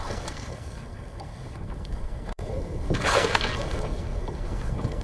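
Water splashing and sloshing beside a kayak as a hooked fish is played alongside, loudest about two and a half seconds in, over a steady low wind rumble on the microphone.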